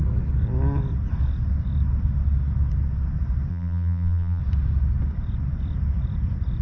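Steady low rumble, with a faint high chirp repeating two or three times half a second in two short runs, and a brief wavering tone about half a second in.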